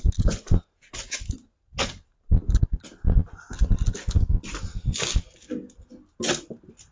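Irregular knocks, clunks and scrapes of a sheet-metal tractor hood being shifted and settled on a wooden board, with a few heavier thumps and a longer scrape near the end.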